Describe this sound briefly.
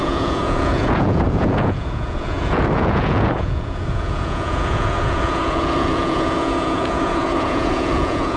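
Sur-Ron X electric bike cruising at a steady speed: the motor and drivetrain whine holds an even pitch over heavy wind rush on the handlebar-mounted microphone.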